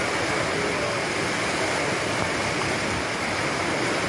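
Flash floodwater rushing down a road in a steady, unbroken torrent.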